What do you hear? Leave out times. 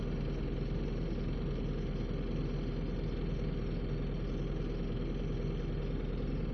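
Vehicle engine idling steadily: a low, even hum that holds the same pitch throughout.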